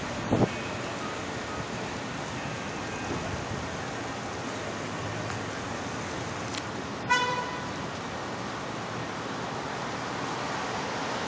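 Steady outdoor city hiss of distant traffic, with a brief knock about half a second in and a single short car-horn toot about seven and a half seconds in.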